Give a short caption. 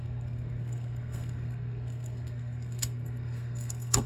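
Kitchen shears cutting along the backbone of a raw whole chicken: wet squishing of skin and flesh with scattered small clicks, and a few sharp snips as the blades close through bone.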